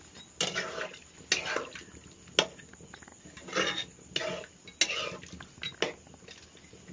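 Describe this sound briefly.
A metal spatula scraping and clinking against a metal kadhai while stirring a watery curry.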